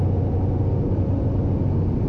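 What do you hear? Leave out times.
Cessna 208B Caravan's PT6A turboprop engine and propeller running steadily in flight, heard from inside the cockpit as a constant loud drone with a strong low hum.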